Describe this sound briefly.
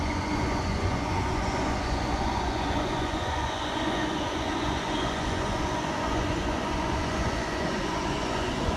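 Intercity train running through the station.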